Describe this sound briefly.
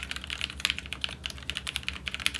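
Fast, steady typing on a mechanical keyboard: lubed, broken-in Novelkeys Cream linear switches with Novelkeys Cherry Blossom keycaps, in a KBDFans KBD8X MKII with a brass o-ring top-mount plate and an aluminium case.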